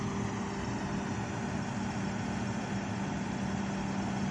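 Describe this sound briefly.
Diesel engine of a 2011 International medium-duty truck running to drive the hydraulic hoist as its chipper dump bed raises.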